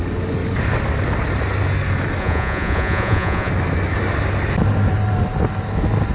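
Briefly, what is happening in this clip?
Ski-Doo Skandic SWT snowmobile's 900 ACE three-cylinder four-stroke engine pulling away under the load of two towed sleds.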